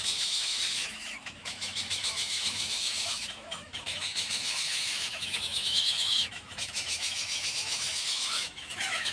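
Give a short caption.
Egret nestlings calling to be fed.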